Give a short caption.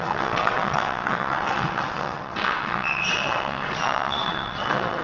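Table tennis rallies: the ball clicking off rubber-faced rackets and pinging as it bounces on the table, in quick irregular runs of hits with short pauses between points. Voices murmur in the background.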